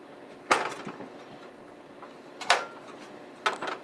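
A few sharp knocks, spaced about two seconds and then one second apart, the last followed quickly by a lighter one.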